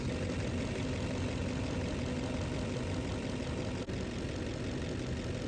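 2007 LBZ Duramax 6.6-litre V8 turbodiesel idling steadily, heard up close in the engine bay, run to check for fuel leaks just after the fuel rail pressure relief valve was replaced with a race fuel plug.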